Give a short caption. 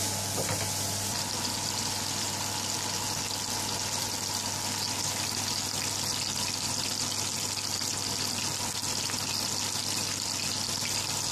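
Sliced onions sizzling steadily as they fry in oil in a frying pan, with a metal spoon scraping and knocking against the pan now and then as they are stirred.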